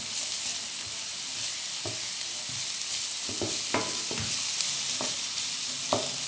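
Diced onion sizzling in hot oil in a frying pan, stirred with a wooden spatula that scrapes and taps against the pan several times. The onion is being sweated until translucent.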